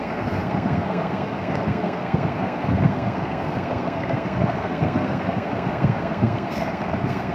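Steady background noise with a faint constant hum and no distinct events: room tone.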